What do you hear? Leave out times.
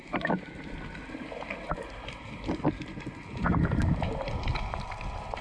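Underwater sound through a camera housing: a low rumble of moving water with scattered clicks and knocks and occasional heavier surges.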